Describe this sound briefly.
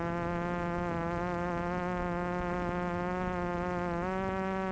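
Multirotor drone's electric motors and propellers buzzing steadily, heard close up from the onboard camera. The pitch dips and recovers with throttle changes.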